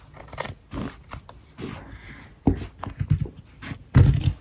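Brand-new fabric scissors cutting through a double layer of denim jeans leg, a series of irregular snips and crunches, the loudest about four seconds in.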